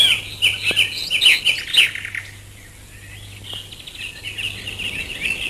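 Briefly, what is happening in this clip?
Small birds chirping.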